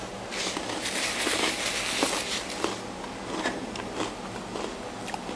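A person chewing a bite of crumb-coated cheese, with soft crunching and mouth sounds, heaviest in the first half.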